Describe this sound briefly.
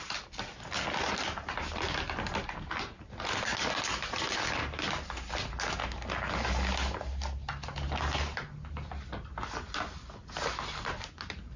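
Plastic ration packaging crinkling and rustling in irregular crackles as it is handled and a foil pouch is pulled out of a plastic bag.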